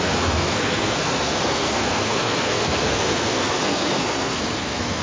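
Muddy flash-flood water rushing down a city street in a torrent: a steady, unbroken rush of water.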